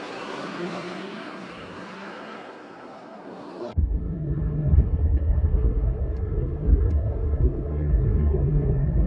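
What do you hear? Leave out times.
Porsche 718 Cayman GTS 4.0's naturally aspirated flat-six engine running hard, in cut-together takes: a loud, deep, steady engine note that drops in and out.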